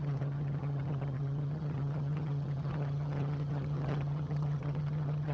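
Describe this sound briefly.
Sport motorcycle's engine cruising at road speed with a steady drone, under heavy wind rush on the microphone from riding.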